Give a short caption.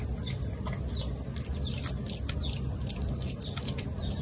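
Tabby cat eating wet food from a plate, with many quick small clicks and smacks of chewing throughout, over a low steady rumble.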